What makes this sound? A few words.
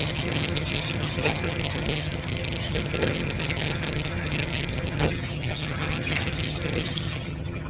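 faucet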